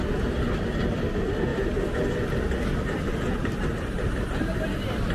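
Busy city street ambience: a steady rumble of traffic with indistinct voices of passers-by.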